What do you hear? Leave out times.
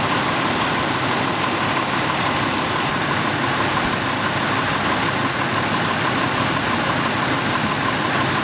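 Fire engine's diesel engine idling: a steady, unchanging engine noise with a faint constant tone.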